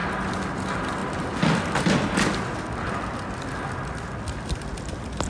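Three sharp knocks in quick succession about one and a half seconds in, over steady background noise, with a fainter click near the end.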